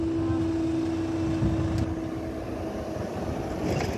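Level crossing barrier rising, its power unit giving a steady hum that stops about three quarters of the way through, over a low background rumble.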